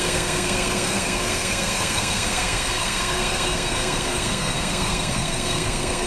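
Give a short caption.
Boeing 767 twin turbofan engines running at high power as the jet rolls away down the runway: a steady jet noise with a thin high whine that fades out.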